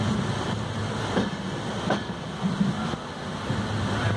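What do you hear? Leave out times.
Indian Railways passenger train in motion, heard from an open coach window: a steady low rumble of the running gear with sharp, unevenly spaced clicks of the wheels over the rail joints.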